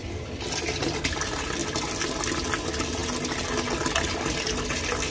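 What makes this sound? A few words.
washing machine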